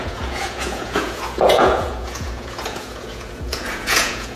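Cardboard packaging being handled during unboxing: two quick knocks close together about one and a half seconds in, then a short scraping rustle near the end as a small boxed part is lifted out.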